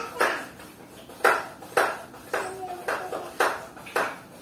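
Hand trigger spray bottle misting houseplants: a steady run of short hissing spritzes, about two a second.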